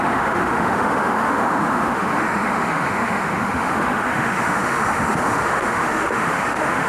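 Water rushing steadily through a lagoon drain, an even hiss. A few faint clicks near the end.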